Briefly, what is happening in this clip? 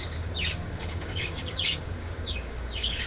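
A bird chirping: short high chirps, several in a row at irregular spacing, over a low steady hum.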